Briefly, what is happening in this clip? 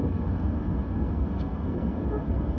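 A train running on the rails: a steady low rumble.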